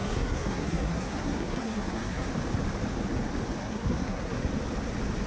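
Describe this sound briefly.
Small stream rushing and splashing over mossy rocks in little cascades: a steady rushing noise.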